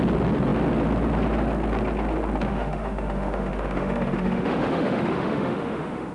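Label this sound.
V-1 flying bomb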